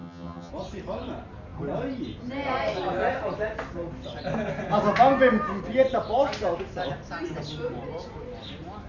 Marzilibad, Kaffee mit Badgeplauder
Marzilibad, Bern, Kaffee, Gelato für Kinder, Geplauder über kaltes Wasser der Aare
26 June, ~17:00